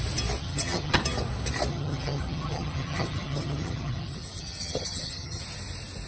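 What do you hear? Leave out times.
A spatula stirring and tossing noodles in a hot pan, with sizzling and frequent sharp clicks of metal on the pan over a low steady rumble.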